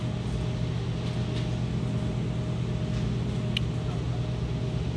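Steady low hum of running refrigeration machinery, with a faint steady whine above it and one small tick near the end.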